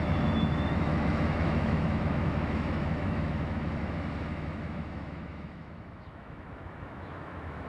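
Diesel engine of an InterCity HST Class 43 power car running, a deep rumble with a thin high whine that stops about half a second in; the rumble then gradually fades.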